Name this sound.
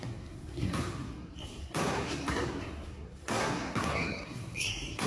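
badminton rally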